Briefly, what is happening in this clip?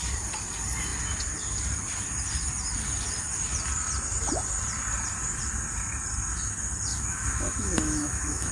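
Steady high-pitched insect drone with scattered short bird chirps.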